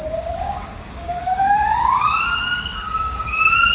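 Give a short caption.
Siren wailing.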